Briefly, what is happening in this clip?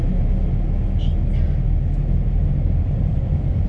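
Steady interior rumble of a GAZ Next minibus under way: engine and road noise heard from inside the passenger cabin, with a couple of faint rattles.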